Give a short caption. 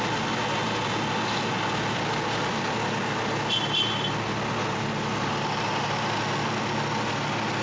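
Wirtgen W100 Fi cold milling machine running under load as its drum mills asphalt and its conveyor loads the millings: a loud, steady heavy-machinery din with a low hum.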